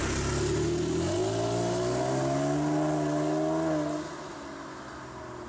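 Porsche 911 Carrera 4S flat-six accelerating away: the engine note rises in pitch for a couple of seconds, then drops off suddenly about four seconds in and fades as the car drives off.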